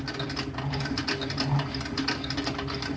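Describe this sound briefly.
Cowboy CB3200 cylinder-arm, triple-feed industrial sewing machine running steadily as it stitches a thick studded dog collar: a steady motor hum under a rapid clatter of needle strokes.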